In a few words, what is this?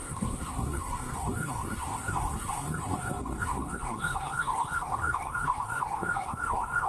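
siren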